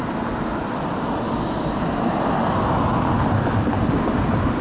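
Outdoor street noise with road traffic, a steady rush that swells a little toward the middle and eases off near the end.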